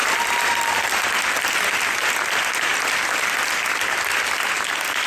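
Audience applauding: dense, steady clapping from a full theatre.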